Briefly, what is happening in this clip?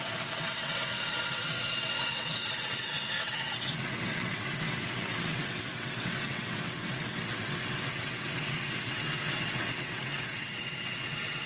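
Bandsaw running with a steady hum and high whine, its blade cutting through a wooden spoon blank as it is fed by hand.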